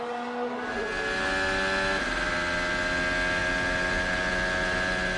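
Formula 1 car's Honda 1.6-litre turbocharged V6 heard onboard, running at high revs under power, with a gear change about one and a half seconds in, after which it holds a steady high note.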